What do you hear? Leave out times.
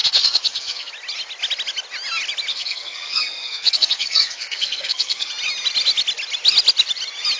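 A flock of wandering whistling ducks (belibis kembang) calling: many overlapping high whistles that rise and fall, mixed with quick chattering runs of short notes. The recording is played as a hunting lure call to draw the ducks in.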